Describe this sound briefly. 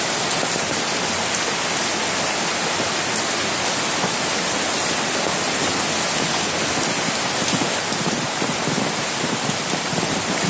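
Steady rain falling on and around an umbrella, with a few louder single drops ticking sharply now and then.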